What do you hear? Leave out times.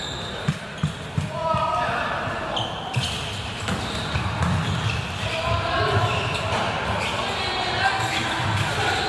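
A handball bouncing on an indoor court amid shouting voices, echoing in a sports hall.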